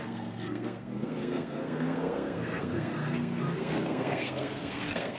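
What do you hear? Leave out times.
Radio-controlled monster truck's motor revving up and down as it drives and spins on gravel, with a crowd talking.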